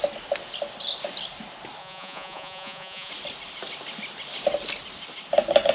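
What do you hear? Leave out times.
Short bursts of clattering and rattling, five or so, from a ram shifting in a metal handling chute while a marking harness is buckled on. Birds chirp faintly in the background.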